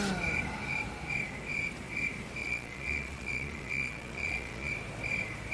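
Cricket chirping steadily, a little over two chirps a second. A falling tone sounds at the start.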